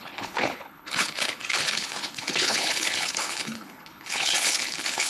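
Clear plastic lure packaging crinkling and crackling as it is handled, in two long stretches, with a sharp click a little before half a second in.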